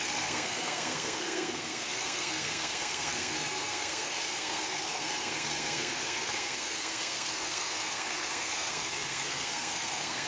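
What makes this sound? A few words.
concrete chainsaw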